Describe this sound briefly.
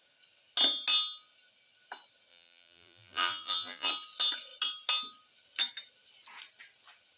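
Perforated spatula stirring garlic in a metal pan, a quick run of clinks and scrapes with the pan ringing briefly after each. It comes in three spells with short pauses between.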